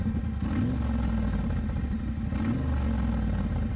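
Triumph Bonneville T120's 1200 cc parallel-twin engine running through brass exhaust tips fitted in place of the stock silencers, idling with a rough, guttural bark as the throttle is blipped about half a second in and again around two and a half seconds in.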